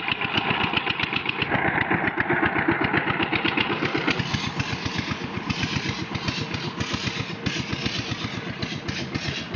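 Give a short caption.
Single-cylinder diesel engine of a two-wheel power tiller running steadily with a fast, even chugging as the machine churns through a flooded, muddy paddy.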